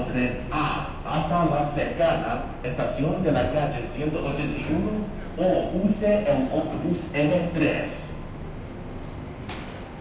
MTA Platform Announcement in Spanish
NYC subway platform, MTA announcement in Spanish (IRT line, downtown, likely Chambers Street Station).
*Rights to use the announcement portion of this audio may need to be obtained from the MTA and clearance from the individual making the announcement.